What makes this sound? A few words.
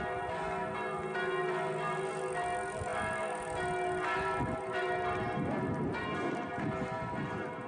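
church bells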